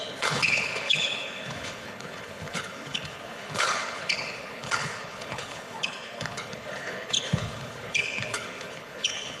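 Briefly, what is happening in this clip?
Badminton rally.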